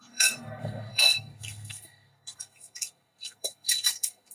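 Spoon clinking against a mixing bowl while stirring keto waffle batter: two sharp, ringing clinks under a second apart near the start, then lighter scattered taps.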